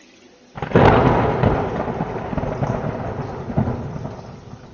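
A thunderclap: a sudden crack about a second in, then a rumble with a few smaller jolts that fades away over about four seconds.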